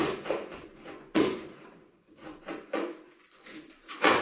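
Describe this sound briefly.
Irregular clicks, scrapes and clatter of sheet-metal work on a rudder: clecos being pulled with cleco pliers and the metal hinge and rudder skin handled on the bench.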